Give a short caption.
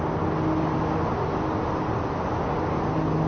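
A motor hums steadily over a rushing noise.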